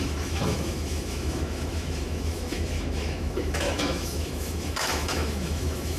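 Steady low hum with a few scattered short knocks or clicks; the sharpest and loudest comes about five seconds in.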